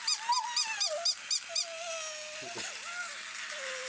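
Jack Russell terrier whining in a long, thin, wavering tone while stuck, alongside a quick run of about eight high, evenly spaced yips in the first two seconds.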